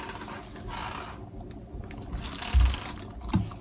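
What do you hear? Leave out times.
Handling noise.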